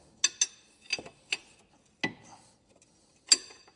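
A ratchet spanner clicking in short, irregularly spaced metallic clicks, about eight in four seconds, as the nut on the lower ball joint is slowly wound off.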